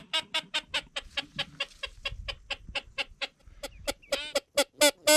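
Duck call blown to teal: a fast, steady run of short, high peeping notes, about six a second, with a few louder notes near the end.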